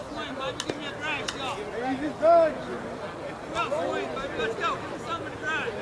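Several people's voices calling out and chattering across a ball field, overlapping one another, with a couple of sharp knocks about half a second in.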